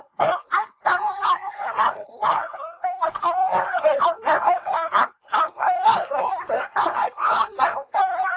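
A team of harnessed sled dogs, huskies among them, barking and yelping together without a break, several overlapping calls a second: the excited clamour of sled dogs being hooked up on the gang line, eager to run.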